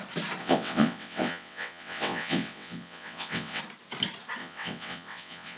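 An Alaskan Malamute and a Jack Russell terrier puppy play-fighting: a quick, irregular string of short whines and play noises, mixed with scuffling and clicks on the wooden floor.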